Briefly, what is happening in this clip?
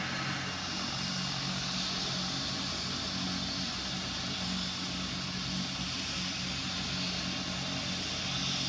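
Twin-turbine medical helicopter running with its rotor turning, a steady high turbine whine over a low rotor beat.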